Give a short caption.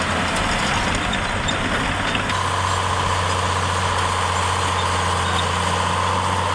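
Komatsu D65P crawler bulldozer's diesel engine running steadily under load as it pushes soil, a loud low drone whose note drops briefly a few times.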